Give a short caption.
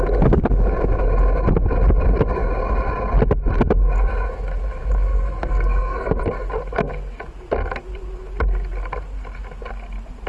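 Wind buffeting the microphone of a camera riding on a moving bicycle, over the rumble of the tyres on pavement, with frequent sharp knocks from bumps and cracks.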